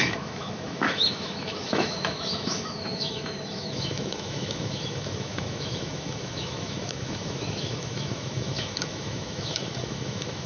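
Heavy cast-iron gamasot lid settling on the cauldron with two knocks, and a bird chirping a few short calls. Then a wood fire burning in the firebox: a steady soft hiss with occasional sharp crackles.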